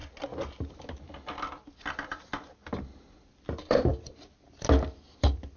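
Plastic dishwasher sump and circulation pump assembly clicking, rattling and knocking as it is worked free of the base and handled, with a few louder knocks in the second half as it is set down on the dishwasher.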